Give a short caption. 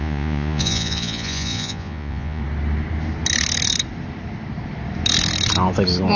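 Hand ratchet with a T30 Torx bit clicking in three short bursts as it drives a screw.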